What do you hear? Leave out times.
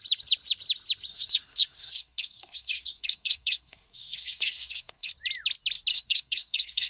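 Bar-winged prinia (ciblek) calling vigorously.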